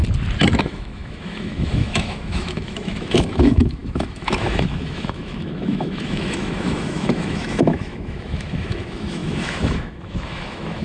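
Jacket fabric rustling and brushing against a chest-mounted action camera as the wearer moves about in a kayak, with a few sharp knocks about a half, three and a half and seven and a half seconds in.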